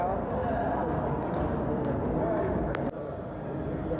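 Indistinct voices of people talking in a restaurant, with one sharp click just under three seconds in, after which the background sounds a little quieter.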